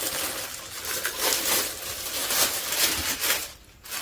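Clear plastic packaging bag crinkling and rustling as it is handled and opened and an item is pulled out, with a short lull near the end.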